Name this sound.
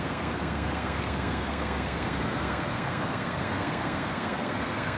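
waterfall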